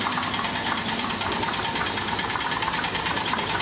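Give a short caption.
Piston air compressor running with a fast, even knock, under the hiss of a gravity-feed spray gun spraying paint.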